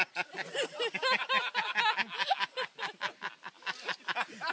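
Several people laughing and talking over each other in quick bursts of voice.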